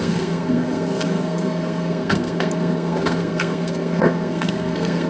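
A tortoise eating chopped fruit from a plastic bowl: a few sharp clicks and knocks as it bites, the loudest a little after the middle, over a steady low hum.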